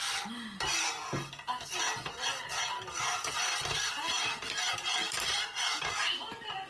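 Spatula scraping back and forth across the coated plate of a tabletop electric griddle in repeated rasping strokes, with a sharp tap about five seconds in.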